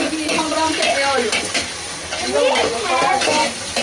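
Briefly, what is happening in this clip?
A utensil stirring and scraping in a metal cooking pot on a stove while the food in it sizzles.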